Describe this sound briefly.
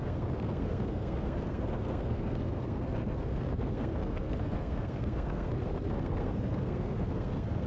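Steady wind rushing over the microphone of a camera on a moving vehicle, a constant low rumble mixed with road noise.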